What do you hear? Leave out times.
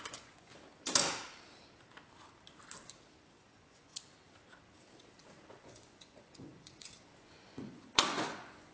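Hand disassembly of an HP Pavilion dv6000 laptop's plastic bottom case: scattered clicks, taps and short rattles of a screwdriver, screws and plastic covers being handled.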